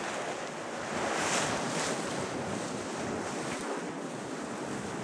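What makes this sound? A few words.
wind and water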